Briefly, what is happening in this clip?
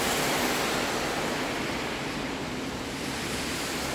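Steady rush of water from a flooded street draining into a storm drain grate, with heavy rain pouring around it.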